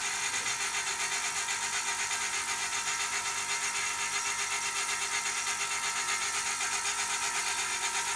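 Converted 1 PK household air-conditioner compressor running steadily as it pumps air into a tank. It cuts off suddenly near the end, as the tank reaches the pressure set on its automatic pressure switch.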